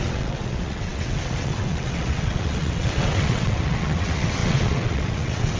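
Rolling-highway freight train, lorries carried on low-floor rail wagons, passing close by: a steady low rumble with a rushing noise over it.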